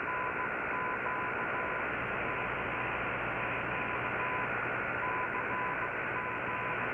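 Shortwave static from an Icom IC-R8600 receiver in AM mode, tuned to a weak, noisy signal on 15140 kHz: a steady hiss cut off above about 3 kHz. Through it runs a steady high whistle, with a slightly lower tone that keeps coming and going in irregular dashes.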